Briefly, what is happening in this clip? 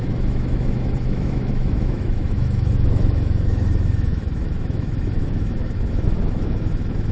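Motorcycle engine running steadily under way, with wind and road noise.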